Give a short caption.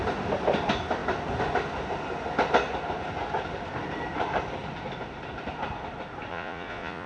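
Kintetsu 5820 series electric train passing at speed, wheels clicking over the rail joints, with a level-crossing warning bell ringing a steady tone.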